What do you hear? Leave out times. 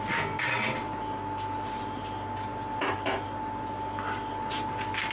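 Light clinks and knocks of a metal pastry ring and baking tray being handled.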